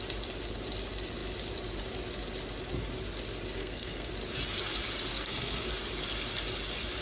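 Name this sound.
frying chicken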